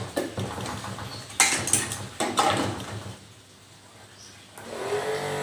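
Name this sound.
electric motor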